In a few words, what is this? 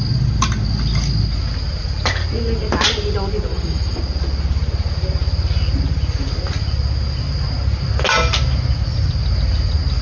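chopping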